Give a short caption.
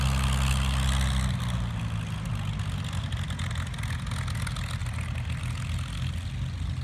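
Piston engines of vintage propeller warplanes running at takeoff power.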